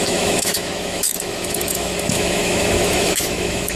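Metal handcuffs being ratcheted shut on a man's wrists: a scatter of short, sharp metallic clicks and jingles over a steady low hum.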